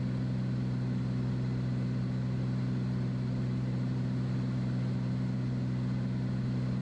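Steady drone of a Beechcraft Bonanza's piston engine and propeller heard inside the cabin, holding one even pitch and level.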